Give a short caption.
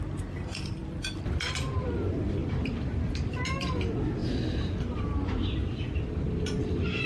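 A cat meowing several times in short calls, over small clinks of spoons on plates and a steady low background rumble.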